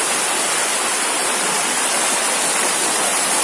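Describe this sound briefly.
Small clear-water stream rushing steadily over rocks, splashing down a little drop.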